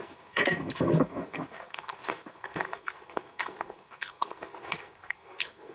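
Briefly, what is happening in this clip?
A person chewing and biting soft donut: scattered wet mouth clicks and small crunches.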